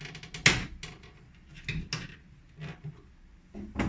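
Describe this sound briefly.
Irregular small clicks and taps of electrical wires being worked into the push-in terminal block of an emergency lighting unit's clear plastic base.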